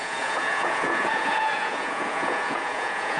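Cider mill machinery running: a steady mechanical clatter from the apple conveyor and press equipment, with a faint steady hum.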